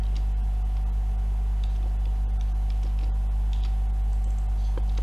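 Steady low electrical hum with a faint constant high tone, and a few faint scattered clicks of computer keyboard typing.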